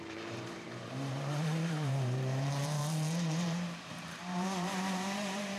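Small Fiat rally car's engine pulling hard at high revs. Its pitch climbs in the first couple of seconds. The engine briefly falls off about four seconds in, then picks up and pulls again.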